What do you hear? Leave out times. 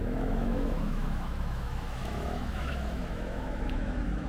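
City street traffic: car engines running with a steady low rumble.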